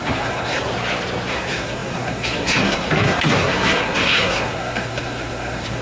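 Foil fencers' footwork on the piste: scattered scuffs and taps, with a brief cluster of sharp knocks about two and a half seconds in, over a steady electrical hum.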